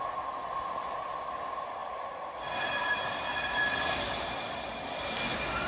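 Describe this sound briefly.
Muni Metro Siemens LRV4 light-rail train braking to a stop, with a steady motor whine.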